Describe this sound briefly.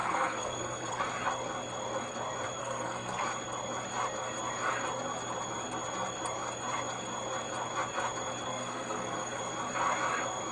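Valve seat cutting machine with a single-blade radius cutter cutting a hard exhaust valve seat in a cylinder head: a steady machine whine with the scraping of the blade in the seat, the cutter fed down slowly to let it cut.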